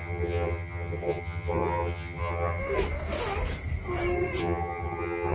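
Newborn Belgian Malinois puppies whining and squealing while they nurse. Several short, wavering cries come first, then longer drawn-out whines from about three and a half seconds in.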